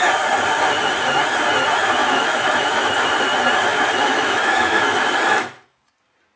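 Sinbo countertop blender running steadily, liquidising sliced banana and egg into batter, with a high motor whine that wavers slightly in pitch. Near the end the sound fades to silence for under a second, then the blender is heard again.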